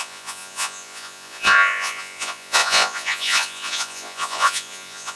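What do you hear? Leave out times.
Vegetables being washed and handled in a metal basin of water.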